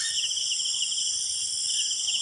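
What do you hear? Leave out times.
Common quail calling.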